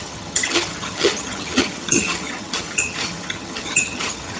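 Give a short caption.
A metal fork tapping and scraping against a plate of food, with scattered eating noises between.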